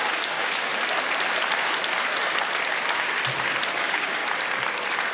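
Large theatre audience applauding steadily in response to a joke's punchline.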